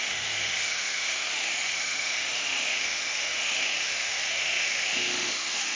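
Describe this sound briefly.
Corded rotary polisher with a wool buffing pad running steadily against fiberglass gelcoat, a constant high motor whine, buffing compound into oxidized gelcoat.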